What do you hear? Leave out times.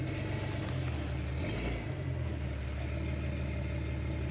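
Jeep Grand Cherokee WJ engine running at low revs, with the revs rising and falling a few times as the front tire climbs a stack of spare tires to flex the suspension.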